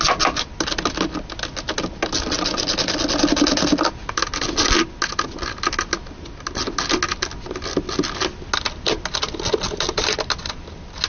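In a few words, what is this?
ratchet wrench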